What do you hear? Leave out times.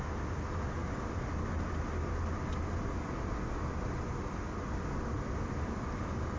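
Steady hum of a car in motion, heard from inside the cabin: engine and road noise at an even level.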